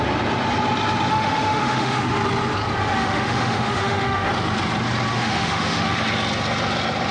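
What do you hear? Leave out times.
A train rolling past close by: a steady loud rumble of wheels on the rails.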